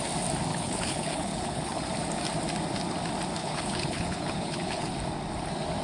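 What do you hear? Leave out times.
Breaded fish fillets deep-frying in a pan of hot oil on a propane camp stove: a steady sizzle with scattered crackles.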